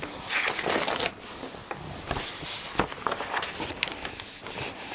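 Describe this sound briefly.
Sheets of paper rustling and crinkling as they are rubbed down and peeled off a gel printing plate.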